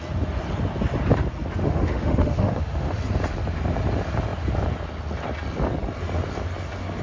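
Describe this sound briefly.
Caterpillar crawler bulldozer's diesel engine running steadily under load as the blade pushes dirt.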